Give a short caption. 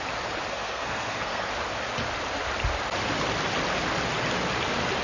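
Shallow creek running over rocks: a steady rush of flowing water.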